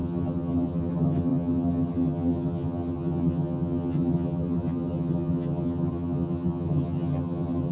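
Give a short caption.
Steady engine drone and road rumble inside a moving car's cabin, cruising at an even speed.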